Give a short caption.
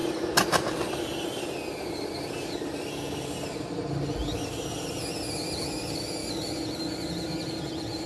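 Electric drive motors and gearing of a radio-controlled D11 model bulldozer on a 7.4 V battery, whining steadily as it tracks over dirt.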